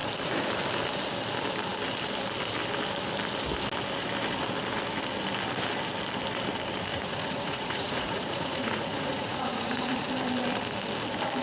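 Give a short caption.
Jeju black pork slices sizzling and spitting on a hot cast-iron barbecue grill plate.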